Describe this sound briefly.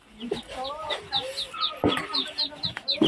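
Chickens clucking, with rapid, high, repeated peeping, and a few sharp knocks as a wooden spoon strikes the metal pot of stiff ugali being stirred.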